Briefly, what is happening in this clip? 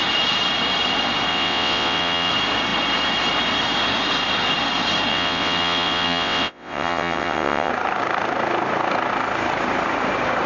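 Eurocopter EC135 trauma helicopter's twin turbines whining and its rotor turning at speed on the ground.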